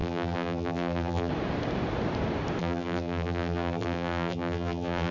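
Steady wash of ocean surf, with faint scattered ticks over it.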